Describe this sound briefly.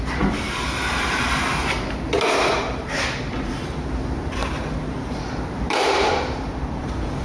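Drywall taping knife scraping against a metal mud pan and across the wall while spreading the first coat of joint compound over taped seams.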